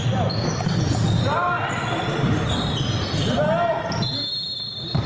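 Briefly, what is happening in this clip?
Live basketball game in a large gym hall: the ball bouncing on the hardwood court, sneakers on the floor, and players and spectators talking and calling out.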